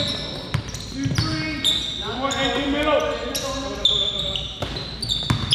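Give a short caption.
Basketball game on a gym's hardwood court: the ball bouncing as players dribble and move it up the court, under continuous indistinct shouting from players and spectators that echoes in the large hall.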